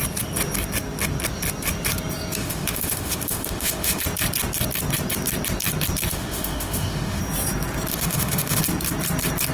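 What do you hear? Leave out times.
Small metal contact clip and plastic housing of a car brake pedal switch being worked by hand, giving several runs of rapid little clicks and scrapes.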